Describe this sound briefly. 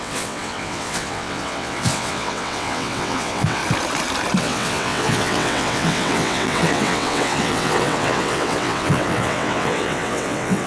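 A stream of water flowing steadily, with a few short, soft knocks scattered through it.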